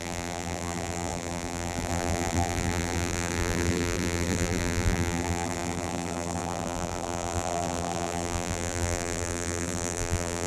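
Surf washing onto a sandy beach: a steady rush of breaking waves, with wind rumbling on the microphone.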